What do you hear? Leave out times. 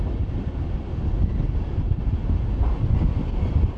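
Deutsche Bahn InterCity trains rumbling across the steel railway bridge, their wheels clattering over the rails.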